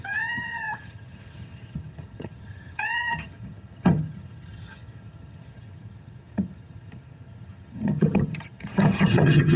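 Hungry orange tabby kitten meowing twice, short rising-then-falling meows near the start and about two and a half seconds in, demanding more food. A single thump follows, and near the end there is loud rustling and clattering as the kitten pokes into a cupboard holding a plastic container of dry cat food.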